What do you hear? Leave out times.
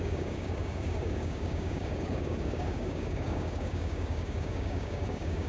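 Steady low drone of a passenger ferry's engine heard on board while underway, mixed with rushing wind and water noise.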